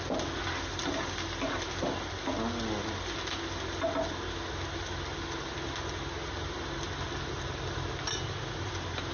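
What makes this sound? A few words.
frying food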